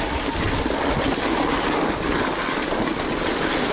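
Mountain-bike tyres rolling and splashing along a waterlogged, muddy trail, with wind rushing over the microphone and a few low knocks from the bike.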